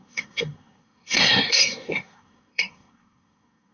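Steel pipe wrench clinking and scraping against a PVC cleanout adapter as it is set on and turned to tighten the threads: two light clicks, a louder clatter a little over a second in, and one more click near the end.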